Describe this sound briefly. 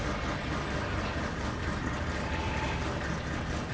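Gasoline golf cart engine running steadily as the cart is driven.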